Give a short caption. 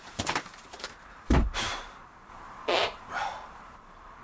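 A run of farts.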